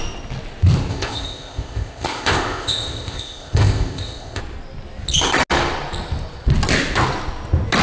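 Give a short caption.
Squash rally.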